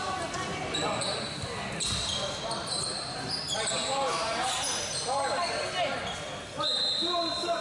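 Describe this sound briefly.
Indoor basketball game on a hardwood court: a ball bouncing, sneakers squeaking and players calling out, all echoing in a large hall.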